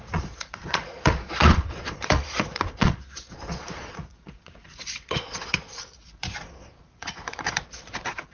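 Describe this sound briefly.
Plastic clicks and handling as a USB plug is pushed into an adapter and a 3.5-inch floppy disk is slid into an IBM USB floppy drive.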